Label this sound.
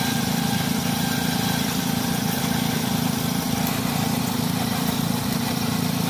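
ATV winch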